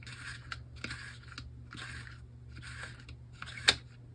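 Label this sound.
recoil starter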